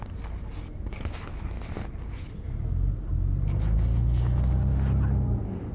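Low engine rumble of a road vehicle that swells about two and a half seconds in, holds, then eases off near the end, with a few faint clicks before it.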